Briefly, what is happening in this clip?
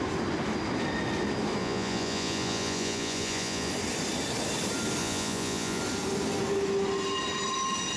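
Loaded ballast train cars rolling slowly past: a steady rumble of steel wheels on rail with clicks at the rail joints.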